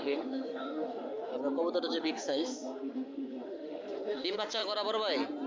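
People talking over one another, market chatter, with one voice louder near the end.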